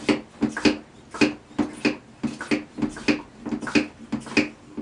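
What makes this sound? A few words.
vacuum pump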